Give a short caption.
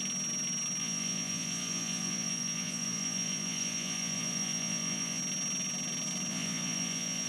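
A FLEX SBG 4908 metal-cutting band saw spins up and runs steadily, sawing through a toothed XL timing-bar profile.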